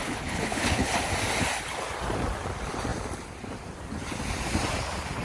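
Choppy sea waves washing onto a pebble shore, with gusty wind buffeting the microphone.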